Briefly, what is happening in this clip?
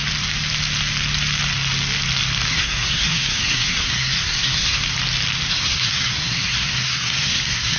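Food frying, a steady sizzle with a few faint ticks, over a low steady hum.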